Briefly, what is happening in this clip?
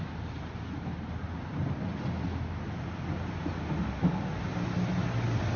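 Road traffic on a city street: cars driving past close by over a steady low engine rumble, with several sharp clanks and bangs.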